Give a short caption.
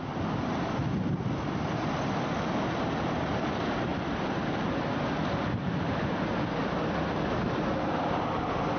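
Steady road traffic noise from cars, vans and trucks passing on a busy multi-lane road, mostly tyre and engine noise.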